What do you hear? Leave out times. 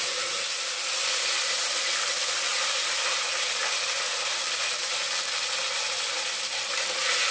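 Hot oil sizzling in an aluminium pressure cooker.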